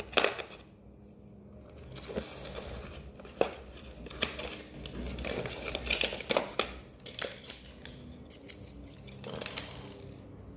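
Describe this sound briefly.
Hands unpacking a box: stiff plastic trays and a cardboard insert being lifted out and handled, with rustling and irregular sharp plastic clicks and knocks.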